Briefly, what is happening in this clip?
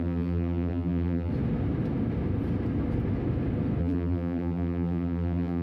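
Airbus A320 cabin noise in the climb after takeoff: the steady drone of the jet engines and rushing air heard through the fuselage.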